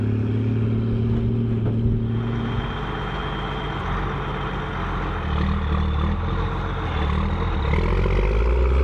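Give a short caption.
Case 2294 tractor's turbocharged six-cylinder diesel running steadily under load while pulling a large square baler, with the baler's mechanical clatter alongside.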